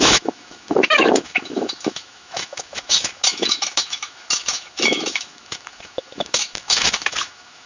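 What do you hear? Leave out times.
Small brass air fittings and a pressure gauge being handled and fitted by hand: irregular clinks and light metal rattles, scattered through with short bursts of rustling and handling noise.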